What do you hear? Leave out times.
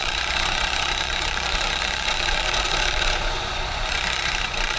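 A 200cc four-stroke go-kart engine running at speed, heard from on board with a heavy low rumble, muffled through an action camera's waterproof housing.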